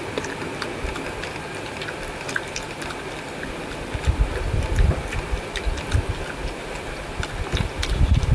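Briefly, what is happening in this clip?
European badger munching food from a wooden feeding table: a string of sharp, crunchy clicks as it chews.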